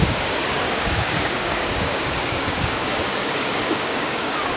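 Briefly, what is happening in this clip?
Steady rushing of waterfalls and cascading water, an even hiss with no rhythm.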